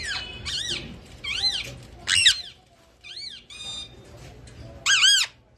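Parakeet squawking: a string of short, sharp arched calls, about one a second, the loudest about halfway through and near the end.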